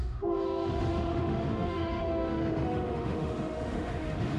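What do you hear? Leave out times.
A freight train led by Union Pacific diesel locomotives approaching with a low rumble.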